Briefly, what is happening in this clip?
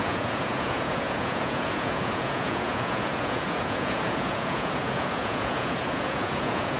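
Large waterfall: a loud, steady rush of falling water that does not change.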